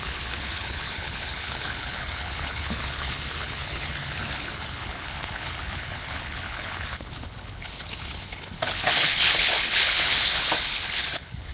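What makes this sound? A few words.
frying food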